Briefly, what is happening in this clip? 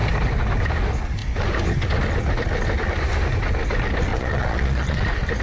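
Mountain bike riding down a dirt trail, heard through an action camera's microphone: a steady rumble of wind on the microphone and tyres on the ground, with the bike's chain and frame rattling and clicking over bumps.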